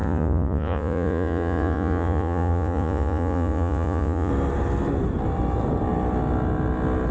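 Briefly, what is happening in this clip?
Kawasaki Ninja 250R's parallel-twin engine running under way.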